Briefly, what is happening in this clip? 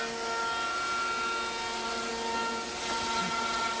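A CNC wood router runs with its spindle giving a steady whine over cutting noise as it mills wooden parts.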